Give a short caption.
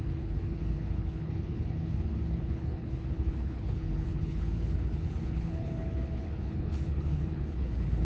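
Traffic noise as a Volvo B9TL double-decker bus pulls in.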